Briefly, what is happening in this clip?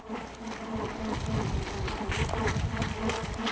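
Radio-controlled model power boat's small motor buzzing at speed across the water, its pitch wavering slightly.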